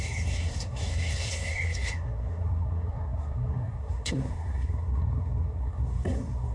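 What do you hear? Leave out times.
Cloth cleaning patch rubbed against the steel of a stainless Marlin .22 rifle.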